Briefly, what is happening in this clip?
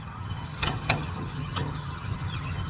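A few sharp metallic clicks and taps as linkage parts on a Farmall A tractor are worked by hand.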